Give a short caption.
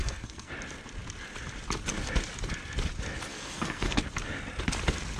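Mountain bike descending a rough dirt and rock trail at speed: tyres rumbling over the ground while the bike rattles and clatters in quick, irregular knocks, with wind buffeting the microphone.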